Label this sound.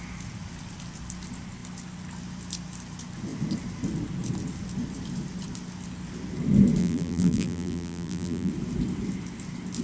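thunderstorm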